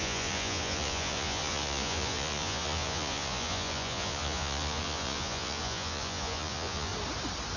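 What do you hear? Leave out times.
Steady rushing of the Akerselva river's flowing water, an even hiss with no breaks.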